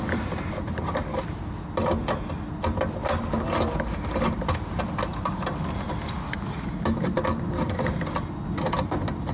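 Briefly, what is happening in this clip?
Irregular metallic clicks, taps and small rattles of hand tools and wire terminals being worked inside a heat pump's electrical control box while a burnt contactor is replaced.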